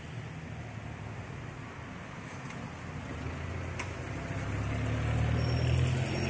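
A motor vehicle's engine rumbling on the road, growing louder over the last few seconds as it comes closer, with one short click midway.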